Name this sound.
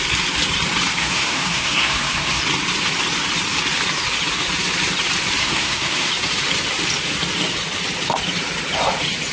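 ambience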